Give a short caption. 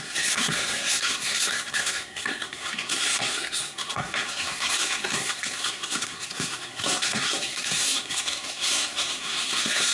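Close-up hand handling of thin cardboard deck boxes and shrink-wrapped packs: a steady run of soft scrapes, taps and crinkles.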